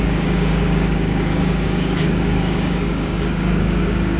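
Steady low mechanical hum from a running machine, unchanging throughout, with a single light click about two seconds in.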